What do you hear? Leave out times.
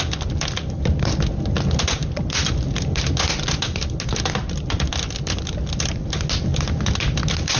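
Fire burning in a fireplace, crackling steadily with frequent small irregular pops and snaps over a low steady rumble.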